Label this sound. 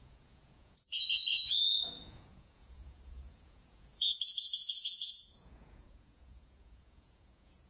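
goldfinch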